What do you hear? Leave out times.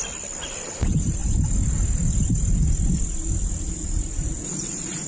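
Insects buzzing steadily in a high, unbroken drone.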